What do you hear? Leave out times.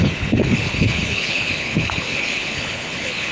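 Outdoor rural ambience: a faint, steady high chorus of animal calls, broken by irregular low gusts of wind buffeting the microphone.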